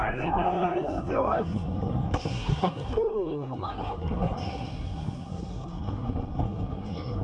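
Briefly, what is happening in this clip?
Roller coaster ride heard from on board: steady wind and track rumble, with riders' voices yelping and calling out over it several times.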